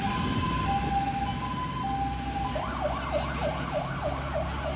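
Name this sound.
fire engine siren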